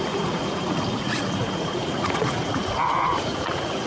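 Water lapping and trickling against a wooden canoe hull, with scattered small knocks and a short rustling burst about three seconds in. A faint steady high whine runs underneath.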